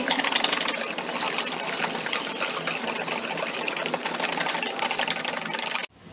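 Wire whisk beating a batter of creamed butter, sugar and eggs in a stainless steel bowl: a fast, steady run of scraping and tapping strokes against the metal. It stops abruptly near the end.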